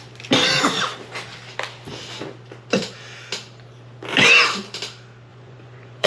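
A man coughing hard in repeated bouts after a hit from a THC vape cartridge, with the strongest coughs about half a second, four and a half seconds and six seconds in, and some throat clearing.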